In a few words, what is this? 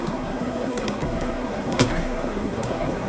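computer keyboard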